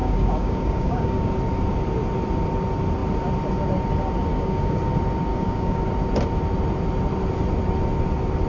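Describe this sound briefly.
Cabin noise of an Airbus A320-232 taxiing, its IAE V2500 engines at idle.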